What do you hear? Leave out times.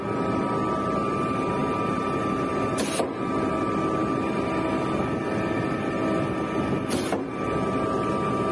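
Putzmeister 49-5 truck-mounted concrete pump running.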